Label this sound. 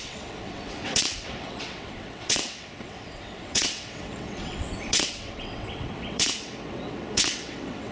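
air pistol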